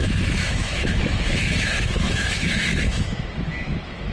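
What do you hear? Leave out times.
Garden hose spray nozzle rinsing a plastic chicken waterer.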